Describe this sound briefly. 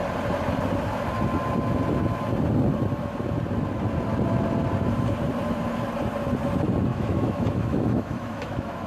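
Massey Ferguson 385 tractor's four-cylinder diesel engine running steadily while it powers the rear backhoe digging sandy soil, its level wavering as the hydraulics work.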